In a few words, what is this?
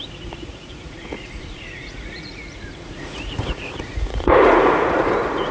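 gunshot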